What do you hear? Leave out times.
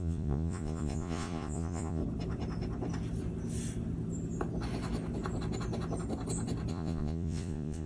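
A coin scraping the scratch-off coating from a paper lottery ticket.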